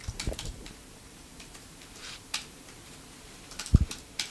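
Scattered light clicks of laptop keyboard typing, with a single short low thump about four seconds in.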